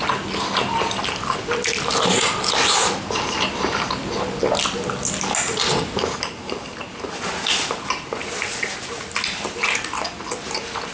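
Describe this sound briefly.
Close-miked eating sounds: a person biting and chewing bakso meatballs in spicy chili broth, with wet mouth smacks and clicks of a fork against the bowl.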